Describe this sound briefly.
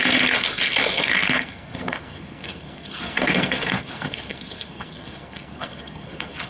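Reformed gym chalk blocks crushed and crumbled in bare hands: dense crunching and crackling of the chalk breaking into powder.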